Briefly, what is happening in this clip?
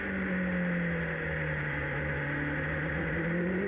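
A Formula 1 car's engine heard from on board.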